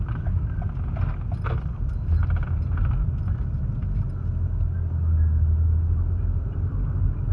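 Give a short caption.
Car cabin noise while driving slowly: a steady low road and engine rumble.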